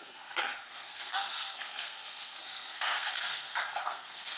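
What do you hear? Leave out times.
Irregular knocks and clatters mixed with rustling, from furniture parts and packaging being handled and moved about during a dining-table unboxing.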